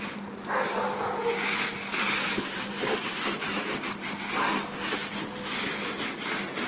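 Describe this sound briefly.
Plastic bags rustling and crinkling in irregular bursts as they are handled and wrapped, over a faint steady low hum.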